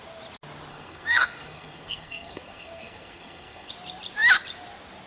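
Helmeted friarbird calling: two loud, harsh, short calls about three seconds apart, with softer notes in between.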